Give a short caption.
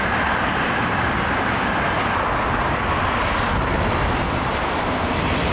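Dutch NS intercity electric train passing on the track.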